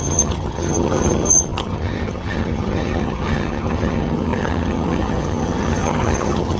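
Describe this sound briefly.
Mountain bike riding down a dirt trail.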